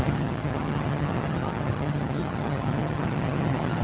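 Steady wash of ocean surf mixed with wind rumbling on the camcorder microphone.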